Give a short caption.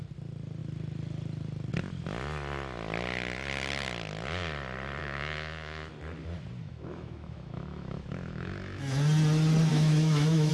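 Enduro dirt bike engines revving hard and dropping back as riders struggle up steep, loose climbs, changing abruptly from clip to clip.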